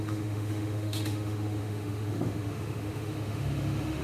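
Steady low mechanical hum in a kitchen, with one sharp click about a second in.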